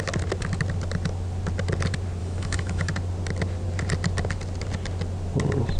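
Typing on a computer keyboard: irregular keystroke clicks, over a steady low hum.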